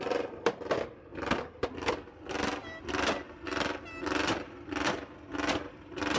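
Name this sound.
car engine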